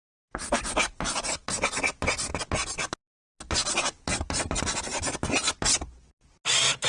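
Pen writing on paper: quick scratching strokes in three spells with short pauses between them, the last spell shorter.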